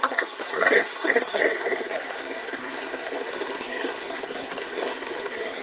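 Kenwood electric hand mixer running steadily, its beaters whisking egg whites that are whipped nearly to firm meringue in a glass bowl.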